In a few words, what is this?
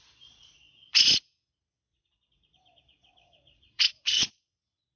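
bulbul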